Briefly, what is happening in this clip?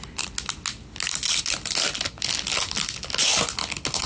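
Foil wrapper of an Upper Deck hockey card pack being torn open and crinkled by hand.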